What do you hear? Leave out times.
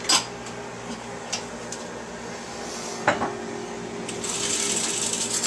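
Stainless steel pots and lids being knocked and shifted in a cabinet: several separate metallic clanks with a short ring.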